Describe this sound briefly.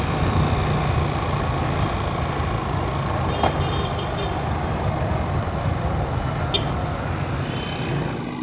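Motor traffic on a city street: car and motorcycle engines passing, their pitch rising as they speed up.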